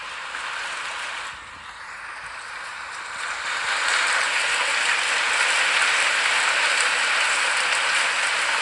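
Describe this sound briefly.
Rain falling.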